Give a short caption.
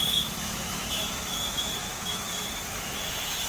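Street traffic on a wet road: vehicle engines running steadily.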